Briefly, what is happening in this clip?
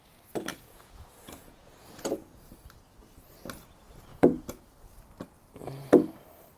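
Rope being wrapped around two crossed aspen poles to lash a cross buck.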